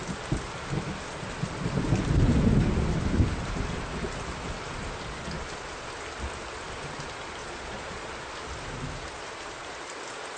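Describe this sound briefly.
Steady rain.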